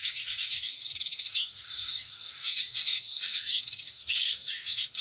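Dense, rapid high-pitched twittering of many small birds, with a louder burst of calls about four seconds in.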